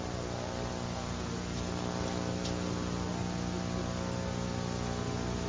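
Steady electrical mains hum with hiss: a low buzz with many evenly spaced overtones.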